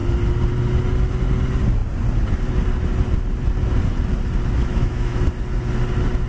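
Motorcycle engine running steadily while the bike is ridden, under heavy low wind and road rumble. The engine note drops slightly about one and a half seconds in, then holds steady again.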